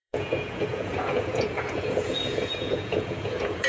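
Cooking oil heating in a pan on a gas stove, a faint steady crackle with a single sharp click near the end.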